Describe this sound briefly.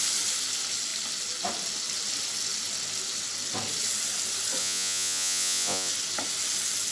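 Chopped onions sizzling steadily in hot oil in a wok.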